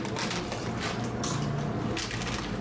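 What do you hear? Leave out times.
Doritos tortilla chips crunching: a rapid, irregular run of crisp, loud crunches.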